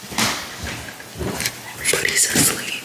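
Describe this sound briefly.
A woman whispering to the camera in short, quiet phrases.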